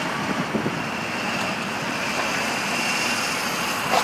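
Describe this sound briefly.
2007 Ford Taurus SE creeping forward at low speed with its engine running, heard as a steady low noise.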